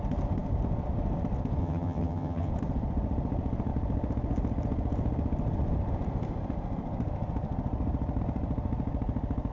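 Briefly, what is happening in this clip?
A vehicle driving along a dirt road: steady engine hum over continuous rumbling road noise.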